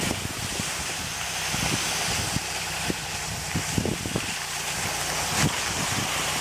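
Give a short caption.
Wind rushing and buffeting on the microphone, over a steady hiss of skis sliding on snow.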